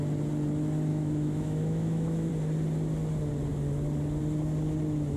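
Jet ski engine running at steady high revs at speed, over the rush of water spray. The engine note eases off slightly near the end.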